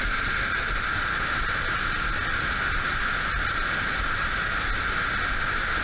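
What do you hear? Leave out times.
Steady evening insect chorus: an unbroken high-pitched drone over a faint low rumble.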